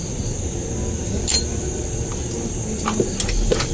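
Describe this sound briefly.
Small clicks and knocks as the freezer's power is switched on.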